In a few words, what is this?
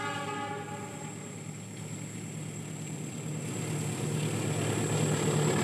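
train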